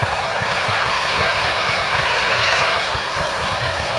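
New Holland TS115 tractor's diesel engine running steadily as it drives across the field, a continuous engine drone with no sudden events.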